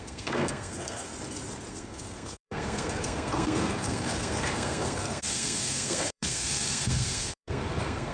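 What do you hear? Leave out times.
Spatula and whisk stirring and scraping thick batter in a stainless steel bowl, in short clips cut off abruptly.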